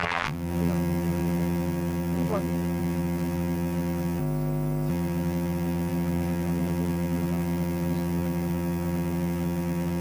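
Loud crowd applause cuts off abruptly about half a second in, leaving a steady electrical mains hum with a buzzy stack of tones.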